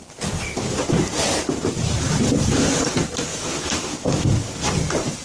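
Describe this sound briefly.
Soft, irregular rustling and shuffling with scattered small clicks and knocks in a small room, starting abruptly out of near silence.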